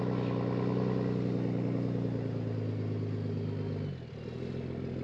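Off-road wrecker truck's engine running steadily under way. Its note sags slightly, then falls off and gets quieter about four seconds in.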